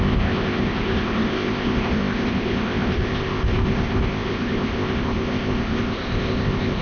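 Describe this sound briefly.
Office colour laser copier printing a full-colour copy.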